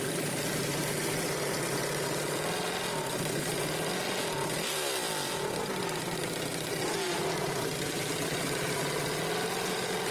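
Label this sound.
motorcycle engine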